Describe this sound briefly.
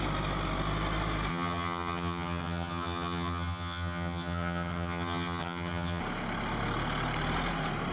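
Kubota M6040SU tractor's four-cylinder diesel engine running under load as it pushes mud with its front blade, its pitch rising and falling again and again as the engine works. The wheels churn through the wet paddy mud.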